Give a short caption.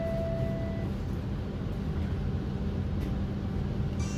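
TTC streetcar running: a steady electrical hum over low rumble.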